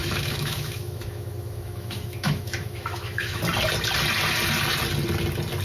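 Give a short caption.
Soap-laden foam sponge squeezed by hand in a sink of sudsy rinse water.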